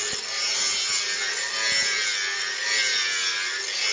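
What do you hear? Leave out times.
Electric angle grinder with a sanding disc grinding a steel knife blade: a continuous harsh abrasive rasp over a motor whine that wavers up and down with the pressure.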